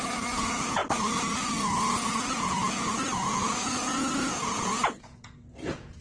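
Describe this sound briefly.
Pneumatic right-angle air tool whining at high speed against a rusty steering knuckle's ABS sensor mount, its pitch wavering as it cuts.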